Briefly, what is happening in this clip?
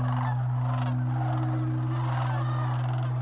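A large flock of sandhill cranes calling together, many overlapping calls, over a steady low hum.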